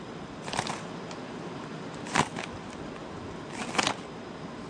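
Handling of a cardboard snack box as it is turned over in the hands: three short rustles about a second and a half apart, over a faint steady hiss.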